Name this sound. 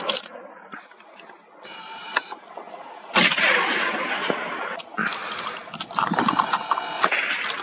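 rifle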